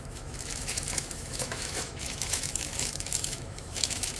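Clear plastic kit packaging being handled, crinkling in a run of small crackles.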